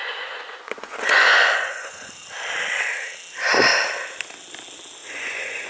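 A person breathing close to the microphone: a run of audible breaths about a second apart, the loudest a little over half a second in.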